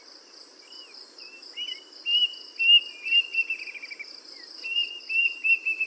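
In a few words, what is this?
songbird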